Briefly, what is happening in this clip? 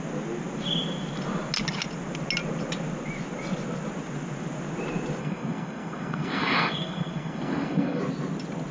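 A sport climber moving up rock: a handful of sharp clicks.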